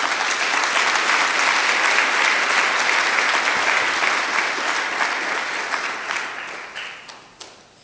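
Audience applauding: the clapping starts abruptly, holds steady for several seconds, then dies away over the last two seconds, with a few last scattered claps near the end.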